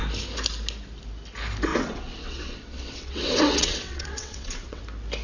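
Wet sucking and slurping of a mouth drawing meat out of a large shrimp's shell, in short, irregular bursts over a low, steady hum.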